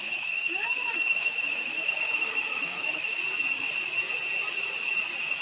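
Steady, high-pitched insect chorus, a continuous shrill drone that comes in after a split-second of silence at the very start. A faint short call is heard about half a second in.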